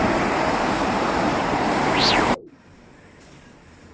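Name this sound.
wind noise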